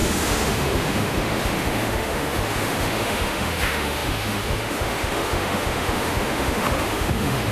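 Surf washing onto a stony shore, a steady rushing noise, with wind buffeting the microphone.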